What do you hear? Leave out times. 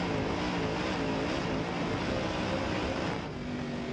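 Limited late model dirt race car's V8 engine heard from inside the cockpit at racing speed, its pitch rising and falling again and again as the driver accelerates and lifts.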